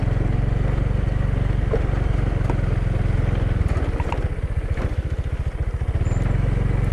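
Motorcycle engine idling with a steady low pulsing note, a few light clicks over it; the engine note dies away near the end.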